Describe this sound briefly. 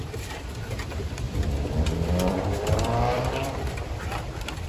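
Young shepherd-husky mix puppies and an adult dog growling and grumbling in tug-of-war play.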